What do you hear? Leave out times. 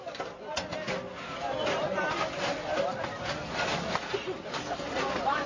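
Pedal-powered shredder crunching PET plastic bottles into flakes: a dense run of irregular sharp cracks and snaps, with people talking over it.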